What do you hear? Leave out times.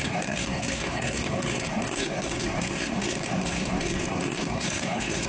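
Laser engraving machine running as it engraves a line of text into wood.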